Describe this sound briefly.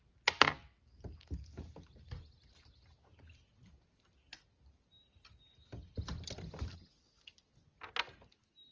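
Irregular knocks, thunks and handling noises in a small boat while fishing, with water sloshing.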